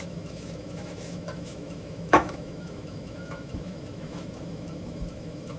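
Dishes and cutlery clinking lightly at a meal, with one sharper clink about two and a half seconds in.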